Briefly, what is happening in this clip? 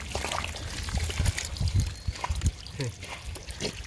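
Hands squelching and scooping through wet mud, with irregular wet slaps and trickles of muddy water.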